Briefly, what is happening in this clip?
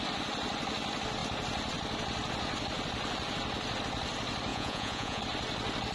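Large table circular saw with an 85 cm blade ripping a sengon plank, over the steady running of the stationary engine that drives it by belt.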